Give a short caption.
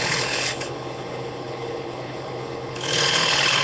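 Turning tool cutting a spinning wooden stool seat on a lathe.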